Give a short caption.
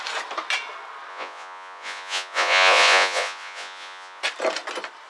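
Tools and metal parts being handled on a workbench.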